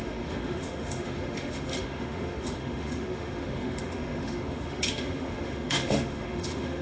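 Forks and knives clinking and scraping on ceramic plates during a meal, with a few sharper clinks about four and a half and five and a half seconds in, over a steady background hum.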